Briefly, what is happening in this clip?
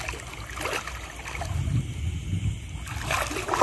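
Water sloshing and splashing as someone wades and gropes along a shallow riverbed for clams, over running stream water.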